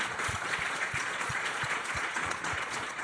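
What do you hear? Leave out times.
Audience applauding.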